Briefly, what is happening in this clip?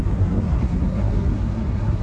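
Boat engine running steadily with a low, even hum.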